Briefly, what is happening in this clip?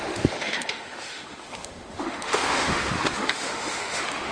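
Sea water washing and surging against a rocky shore, with wind on the microphone. Scattered sharp clicks and knocks of rod and reel handling come through as a hooked fish is reeled in and lifted out onto the rocks.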